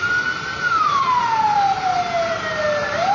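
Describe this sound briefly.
Emergency-vehicle siren wailing in an even cycle.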